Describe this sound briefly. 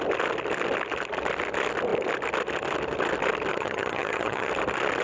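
Steady riding noise from a bicycle-mounted camera in city traffic: wind on the microphone and the hum of surrounding cars and tyres, swelling slightly late on.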